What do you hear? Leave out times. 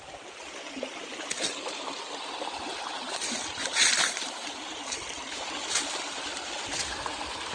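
Shallow creek water trickling steadily over stones. A few short crunching scuffs break in.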